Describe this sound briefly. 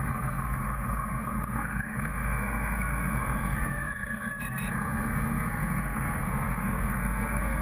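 Motorcycle riding at motorway speed, with engine and road noise running loudly throughout.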